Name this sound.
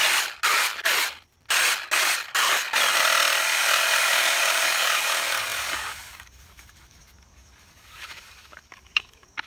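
reciprocating saw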